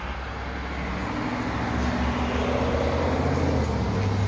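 A motor vehicle's engine running with a steady low rumble, growing slowly louder.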